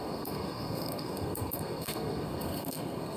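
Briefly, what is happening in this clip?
Scattered sharp clicks and taps from handling a plastic earbud charging case, its lid snapping open and shut.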